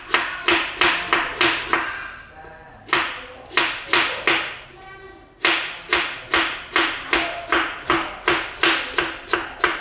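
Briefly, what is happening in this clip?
A kitchen knife chopping fresh bamboo shoots into thin strips on a plastic cutting board.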